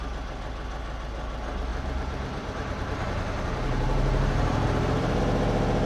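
Dennis RS130 fire engine's diesel engine, heard from inside the cab, running at low speed while the truck is manoeuvred. About four seconds in it gets louder with a stronger, steady note as the engine takes up the load.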